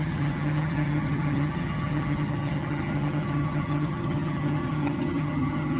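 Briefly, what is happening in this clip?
Tractor engine working under load while driving an Imants 46VX300 rotary spading machine through wet, heavy soil: a continuous mechanical drone with several steady hum tones.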